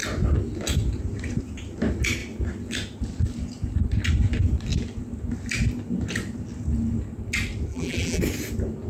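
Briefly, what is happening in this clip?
Close-up eating sounds: chewing mouthfuls of boiled mutton and rice, with irregular wet smacks and clicks of the lips and tongue.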